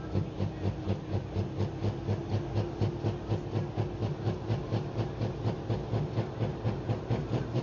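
Pro stock pulling tractor's turbocharged diesel engine idling with a rhythmic lope, about four pulses a second, over a steady hiss, hooked up and waiting to pull.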